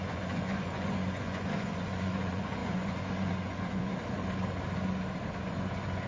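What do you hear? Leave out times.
Kubota DC70 combine harvester running steadily while cutting and threshing rice: a constant diesel engine drone under the broad whir of the header and threshing machinery.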